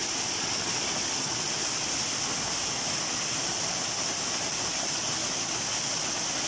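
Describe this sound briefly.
Small waterfall splashing over rocks into a pool.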